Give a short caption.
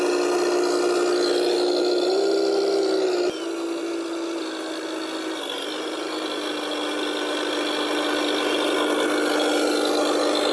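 Simulated truck engine sound from the Tamiya Unimog RC truck's onboard sound unit, running steadily with its pitch stepping up and down as the throttle changes.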